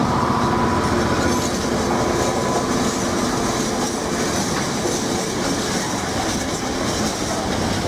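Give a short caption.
GB Railfreight Class 66 diesel locomotive with its two-stroke V12 engine running, growing steadily louder as it approaches and passes close by, hauling a container freight train.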